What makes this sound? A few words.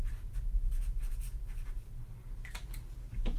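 pen writing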